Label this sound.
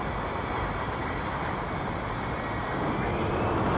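jet engine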